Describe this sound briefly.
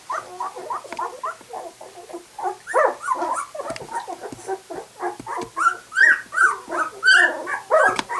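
A litter of two-week-old English Cream Golden Retriever puppies whimpering and squeaking almost constantly in many short overlapping calls as they squirm in a pile.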